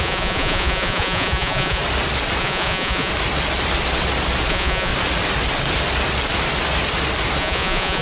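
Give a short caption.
A steady, even hiss with a low rumble underneath, unchanging throughout.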